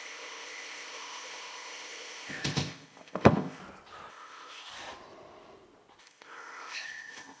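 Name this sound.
electric actuator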